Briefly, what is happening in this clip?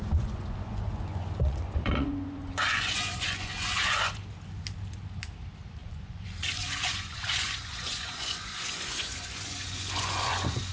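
Garden hose spray nozzle spraying water into an aluminium pressure canner pot in four spells of hissing spray, with water splashing out of the pot onto the deck boards.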